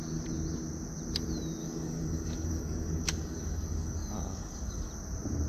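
Insects droning steadily in one high, even band over a low rumble, with two sharp clicks a couple of seconds apart.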